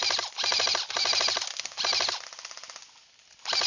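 Airsoft rifle firing full-auto bursts at close range, each a rapid even rattle of shots: four quick bursts in the first two and a half seconds, then another near the end.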